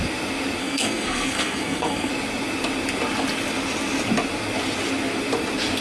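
Ladle stirring biryani in a stainless-steel pot and knocking against it: one sharp clink a little under a second in, then several lighter taps, over a steady hum.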